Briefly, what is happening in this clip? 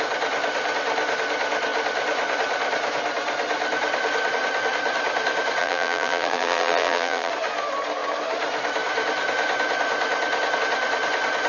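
Sewing machine stitching a seam, running steadily.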